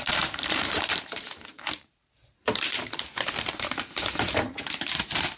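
Metallic anti-static bag crinkling and rustling as it is handled and opened to take out a PCI-E riser cable, in two stretches with a brief pause about one and a half seconds in.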